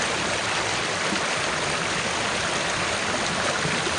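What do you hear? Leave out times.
Water running steadily through a shallow ditch, a continuous even rush of flowing water.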